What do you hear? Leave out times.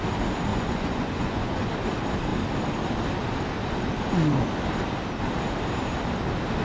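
Suzuki GSF1250 Bandit motorcycle on the move: a steady rumble of engine, wind and road noise.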